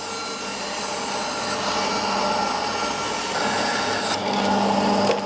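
Bandsaw resawing a wooden block along its fence: the blade cutting steadily over the machine's hum, louder in the middle of the cut, with two sharp clicks near the end.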